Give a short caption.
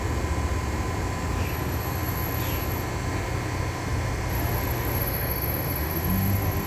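Inside a LiAZ-6213.22 articulated bus under way: the diesel engine and road noise rumble steadily.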